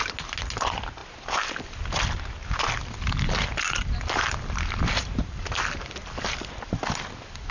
Åre, Sverige - Åreskutan top
Walking downhill on a stony trail. I think we´re on the north side of the mountain top. Going down. Windy. Walking with the clouds. Many people going up and down here, all the time. Even in winter, but then with skis. Good for the balance. Landscape is vast. Norway must be there in the far. A border somewhere. We´re going down. It was a nice tour. Now listening back to a part of that climbing down. I feel the texture of the trail, stones and a little bit muddy here and there. It is many different flowers up here. No fields of flower, but they find their spots. And lichens on the stones and moss in between them. Snow too, in the middle of summer. It´s warm when the wind is not blowing. We´re not far from the gondola lift now. We made it before they close.